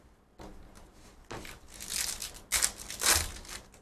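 Hands sliding and flipping through a stack of Topps Chrome baseball trading cards: a series of dry, papery swishes of card against card, loudest in the second half.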